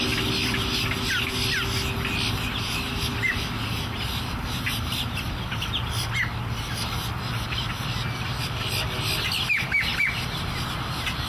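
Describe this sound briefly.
Birds squawking and calling on and off.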